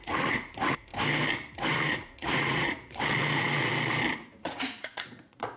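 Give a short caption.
Food processor motor pulsed in about eight short bursts.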